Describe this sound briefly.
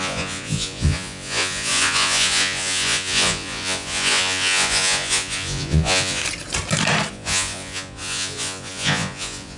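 Thin tissue paper crinkling and rustling as it is pressed, crumpled and folded around the edges of a canvas, in two stretches of crackly handling noise with a quieter spell in between.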